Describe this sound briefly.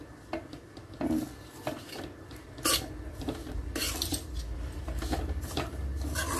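Metal spatula scraping and knocking against a kadai, stirring semolina upma in short irregular strokes.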